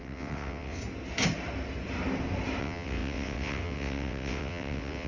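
Steady low machinery rumble and hum of a Panamax ship-to-shore container crane, heard from the operator's cab, with a sharp metallic click about one and a half seconds in and another near the end.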